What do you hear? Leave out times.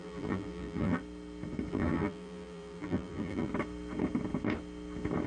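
Magnavox console stereo humming steadily through its speakers while a fingertip rubs and taps the phono cartridge's stylus, each touch coming through the amplifier as an irregular scratchy thump. The amplified touches show the pickup and amplifier have plenty of sensitivity; the stylus itself is worn away.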